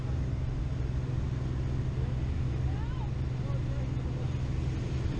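Light aircraft's engine and propeller running steadily, heard inside the cabin with the jump door open, so wind rushes in with it. Faint raised voices come through over the noise a couple of times.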